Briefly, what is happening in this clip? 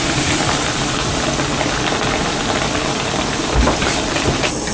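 A round of flat-cake dough frying in hot oil in a frying pan.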